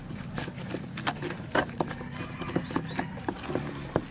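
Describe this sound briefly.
Wooden spatula knocking and scraping against a stainless steel bowl while mixing a moist, shredded filling.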